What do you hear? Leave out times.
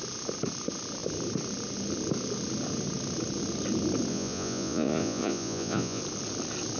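A basketball bouncing on pavement and striking the hoop and backboard, heard as scattered sharp thuds at irregular intervals, over a steady faint high-pitched whine.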